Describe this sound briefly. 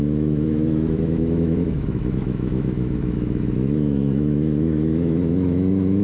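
Benelli 600i inline-four motorcycle engine running under way, its pitch rising and falling over and over as the throttle opens and closes through the gears, with a few sudden dips in pitch.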